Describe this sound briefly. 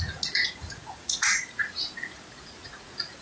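Cat eating chunks of wet food from a plastic plate.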